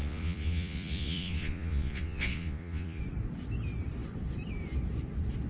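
Dawn lakeside ambience: insects trilling steadily, with a few short, wavering bird chirps from about two and a half seconds in, over a low steady rumble. Two sharp clicks come about two seconds in.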